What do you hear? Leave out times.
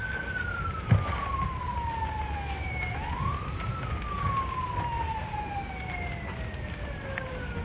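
Emergency vehicle siren wailing.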